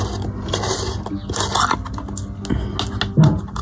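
Plastic screw lid being twisted and pulled off a small jar of acrylic paint: scattered scrapes and small clicks, with a couple of sharper clicks about three seconds in.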